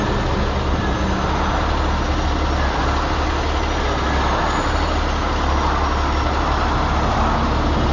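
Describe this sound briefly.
Heavy truck diesel engine running steadily at a constant low rumble.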